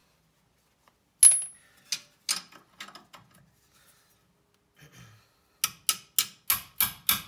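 Metal tools clink, one with a short bright ring about one and a half seconds in. From about six seconds in a hammer taps rapidly, about four strikes a second, on a box-end wrench fitted to a suspension ball joint nut, using impact to break the nut loose.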